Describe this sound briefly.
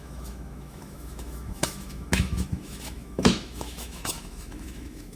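Baseball trading cards being flipped through one at a time in the hand: scattered soft snaps and slides of card on card.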